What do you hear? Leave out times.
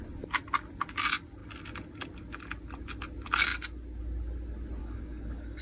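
Scattered small metallic clicks, taps and short scrapes of hand disassembly as the gearbox of a DeWalt DCH333 cordless rotary hammer is unscrewed and its parts handled.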